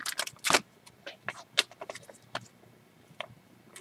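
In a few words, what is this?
handling noise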